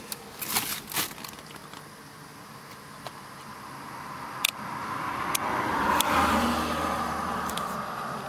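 Road and engine noise heard inside an old Mercedes car on the move, with scattered sharp clicks and rattles. The noise swells about five and a half seconds in.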